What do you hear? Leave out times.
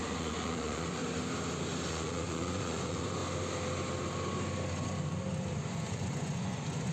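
Truck engine running steadily while driving, heard from inside the cab, with road noise.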